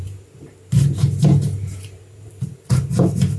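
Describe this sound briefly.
Small kitchen knife plunging V-shaped cuts into a lime on a plastic cutting board.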